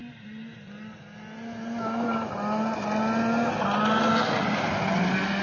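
Snowmobile engine running at speed as the sled approaches and passes close by. It gets louder toward the middle and fades as it moves away, and its note wavers slightly with the throttle.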